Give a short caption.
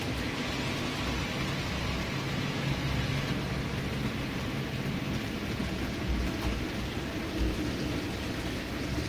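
N gauge model trains running round the layout, a steady motor hum and wheel rumble on the track.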